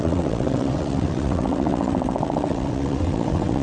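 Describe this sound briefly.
Steady low outdoor rumble, over which a spinning reel is handled and cranked to retrieve line.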